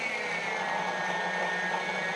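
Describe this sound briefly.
Planetary stand mixer running, beating a butter, sugar and egg batter.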